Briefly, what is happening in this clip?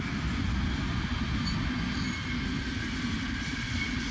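SBB Re 460 electric locomotive and double-deck passenger coaches passing at speed.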